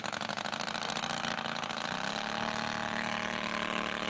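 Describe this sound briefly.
Gasoline engine of a large-scale radio-controlled P-47 Thunderbolt model running at low revs.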